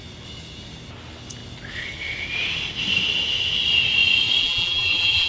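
Drum room-mic track played through the bx_refinement plugin's solo filter, so only the band the plugin cuts is heard: a high, thin, whistling hiss that comes in about two seconds in, slides up in pitch, then holds steady. These are the harsh "really gross whistles" being removed from the drum room channel.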